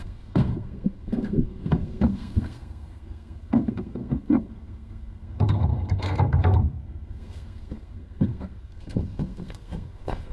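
Irregular knocks and metallic clunks from handling gear in a pickup truck bed, including a gooseneck hitch ball being worked at its socket in the bed floor, with a busier cluster of clunks about five and a half to six and a half seconds in, over a low steady rumble.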